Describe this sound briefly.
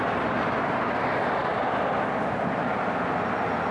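A steady distant engine drone that slowly fades away.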